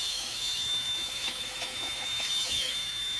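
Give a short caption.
Bullsone Power Max Ultra 12 V cigarette-lighter car vacuum running with a steady high motor whine as its brush nozzle works over a carpeted floor mat.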